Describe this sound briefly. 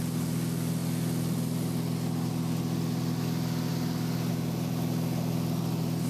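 A 1958 Cessna 172's Continental O-300 six-cylinder engine and propeller running steadily in flight, heard from inside the cabin, with a constant low drone and no change in power.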